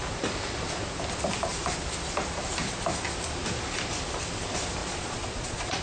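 Small plastic-handled brush scrubbing the aluminum ski attachment of a snowmobile ski, to clean off oxidation: faint, irregular scratchy strokes of bristles on metal.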